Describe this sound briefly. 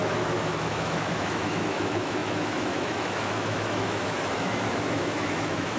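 Steady rush of churning water from a passenger launch's propeller wash in a narrow canal, with a low steady motor hum underneath.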